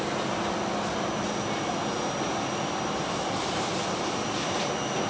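Steady whir and hiss of an R46 subway car standing at a station, its ventilation and auxiliary equipment running, with a few faint steady tones.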